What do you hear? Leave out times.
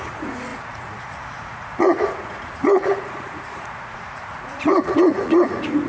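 A dog barking: about nine short barks in clusters of one to three.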